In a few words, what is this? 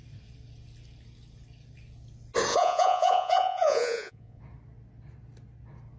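laughter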